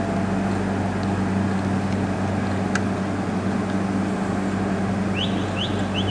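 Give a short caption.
Steady low hum and hiss of street ambience.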